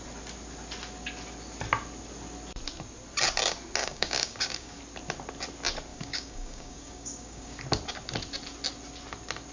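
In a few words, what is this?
ice cream scoop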